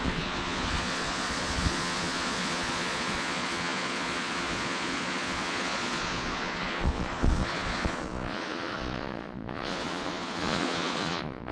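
Mountain stream rushing below a wooden footbridge: a steady hiss of water that comes and goes a little in the second half. A few low thumps come near the middle.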